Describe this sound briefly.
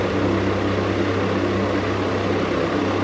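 Steady mechanical hum under an even hiss, like a fan or appliance running, with no changes.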